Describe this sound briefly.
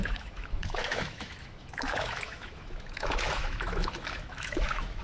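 A hooked smallmouth bass splashing and thrashing at the surface and in a landing net beside a kayak, with dull bumps of the net and fish against the hull. Later come a few light metallic clicks and rattles as pliers work the Mepps spinner's hook free.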